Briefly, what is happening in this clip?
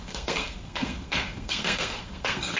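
Cardboard box in plastic wrap being worked up out of a wooden crate: irregular knocks and scrapes against the wooden slats.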